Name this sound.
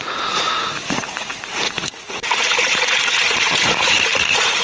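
stream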